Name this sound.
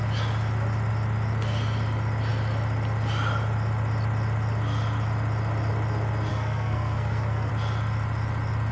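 hum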